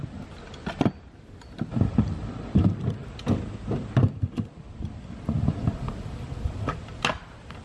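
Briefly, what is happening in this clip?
Stunt scooter riding on rough concrete: the small hard wheels roll and scrape along ledges, broken by several sharp clacks as the deck lands and strikes the edges.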